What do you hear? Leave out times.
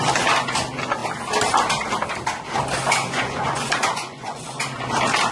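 Wooden handloom clattering in use.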